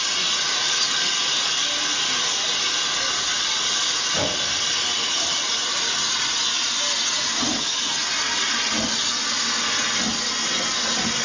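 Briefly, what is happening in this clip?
Saddle-tank steam locomotive, an Austerity 0-6-0ST, pulling away with its train. A steady loud hiss of steam runs throughout.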